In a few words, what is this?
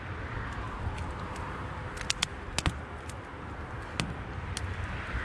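campfire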